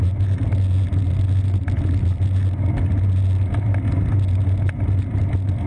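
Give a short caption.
Steady, loud low rumble of wind and road vibration from a bicycle riding on wet pavement, picked up by a seat-post-mounted GoPro camera, with a few faint knocks from bumps in the path.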